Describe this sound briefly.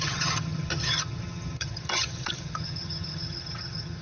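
Sugar syrup boiling in a steel wok over a wood fire: a steady bubbling hiss.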